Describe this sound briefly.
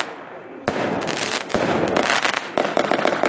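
Aerial fireworks going off: a rapid run of sharp bangs and crackles with stretches of hissing between them, broken by a few short lulls.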